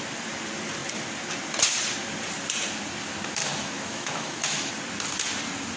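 Laser cutting machine running with a steady hum, broken by short hissing swishes about once a second.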